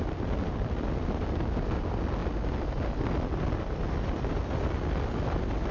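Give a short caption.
Onboard sound of an open-cockpit track car at speed: a loud, steady rush of wind buffeting the microphone, with the car's Honda CBR1000RR inline-four engine running underneath.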